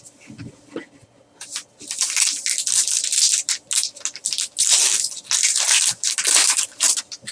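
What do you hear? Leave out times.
A foil trading-card pack wrapper being torn open by hand.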